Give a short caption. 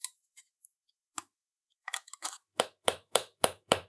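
A hammer knocking in two quick runs.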